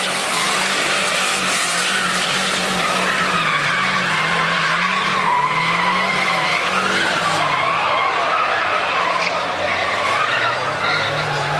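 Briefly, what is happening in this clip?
Modified Chevrolet Chevettes spinning donuts and burnouts, their tyres squealing and scrubbing without a break. Their engines are revved up and down over and over.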